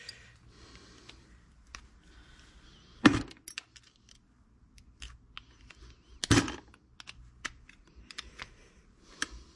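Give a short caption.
Small steel-cased microwave motors being pried apart with a screwdriver and pliers to salvage their copper: irregular metallic clicks, scrapes and clinks, with a few sharper knocks of parts striking metal or dropping into a bucket.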